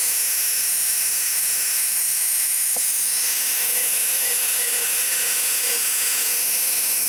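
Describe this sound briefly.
Angle grinder carving wood: a steady high motor whine over a hissing grind.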